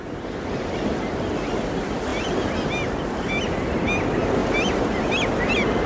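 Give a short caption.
Recorded ocean surf fading in and growing steadily louder.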